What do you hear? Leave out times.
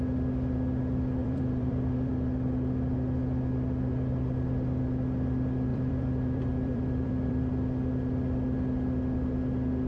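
Steady drone of a Beechcraft King Air's twin PT6A turboprop engines and propellers, heard inside the cockpit: an even hum with several held tones that doesn't change.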